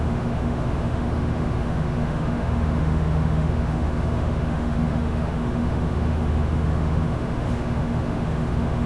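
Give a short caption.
A steady low mechanical hum with an even hiss over it, with no speech.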